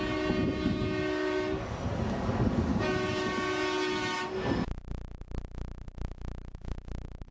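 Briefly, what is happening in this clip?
Two long horn blasts, each a chord of several steady tones.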